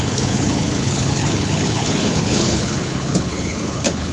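Steady background noise, like road traffic, with a couple of short light clicks about three and a half and four seconds in.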